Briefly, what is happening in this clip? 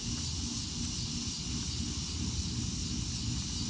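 Steady high chirring of evening insects, over an uneven low rumble of wind and handling noise on the microphone.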